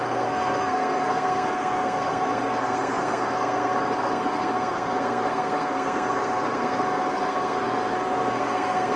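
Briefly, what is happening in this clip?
Metal lathe running and turning a bar in its chuck: a steady machine hum with a few fixed whining tones.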